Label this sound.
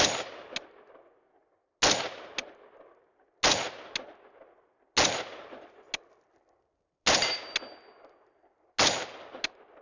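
rifle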